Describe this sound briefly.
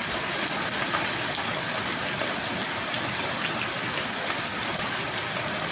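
Steady rain falling, a dense even hiss with scattered sharp drip clicks.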